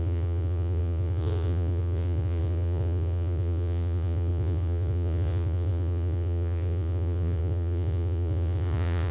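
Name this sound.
cat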